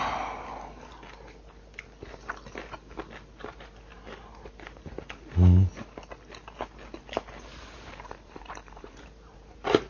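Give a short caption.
Close-up chewing and crunching of sea cucumber rice, the sea cucumber pieces crisp and chewy, with small clicks of a metal spoon against a ceramic bowl.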